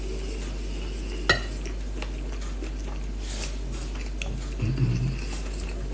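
A metal fork clinks once against a ceramic bowl about one and a half seconds in, set down between bites, while a person chews quietly over a low steady room hum.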